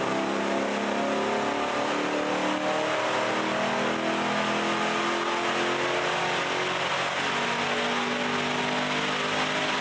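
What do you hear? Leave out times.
Holden VY Commodore's 5.7-litre LS1 V8 with a mild aftermarket cam, running on a chassis dyno.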